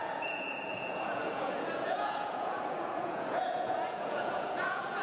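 Reverberant wrestling-hall din of many overlapping voices and shouts, with a few dull thuds. A steady high whistle tone sounds for about a second and a half, starting about half a second in: the referee's whistle starting the bout.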